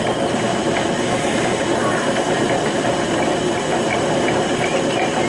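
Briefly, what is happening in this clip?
Potter's wheel motor running at a steady speed, a constant even hum, with a few faint clicks.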